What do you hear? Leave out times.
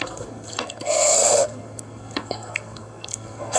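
Close-up eating sounds of a person eating rice mixed with dal by hand: soft wet chewing clicks and mouth sounds, with four short rushes of noise.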